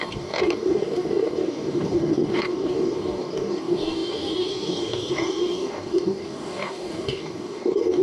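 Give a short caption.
Underwater through a camera housing.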